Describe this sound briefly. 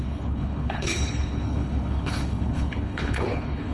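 Sharp metallic clinks with a brief ring, about five in all, as a chuck key is worked into the steel jaws of a large lathe chuck.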